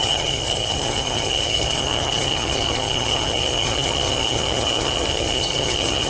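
Crickets chirping: a steady, high, evenly pulsing trill over a faint low hiss.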